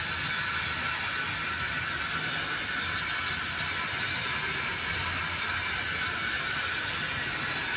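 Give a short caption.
Steady outdoor background hiss with a faint low rumble underneath, even throughout with no distinct events.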